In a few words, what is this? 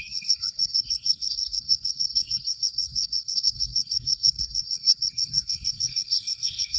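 insect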